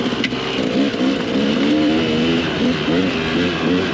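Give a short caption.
Dirt bike engine running under throttle up a rocky climb, the revs rising and falling as the throttle is worked.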